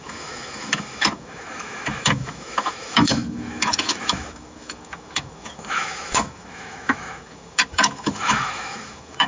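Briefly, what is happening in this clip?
Ratchet wrench clicking in short bursts as a sway bar link nut is run down on its threads, with scattered sharp metallic clinks and knocks of the tool against the link.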